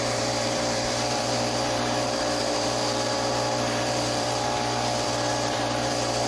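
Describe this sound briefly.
Little Wonder Optimax walk-behind blower running steadily at a constant engine speed, its small gas engine and fan blowing pine needles across the ground.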